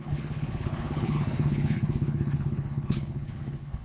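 A motor vehicle engine, like a motorcycle's, running with a steady low hum, loud at first and slowly growing fainter.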